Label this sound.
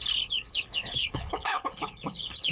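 chicks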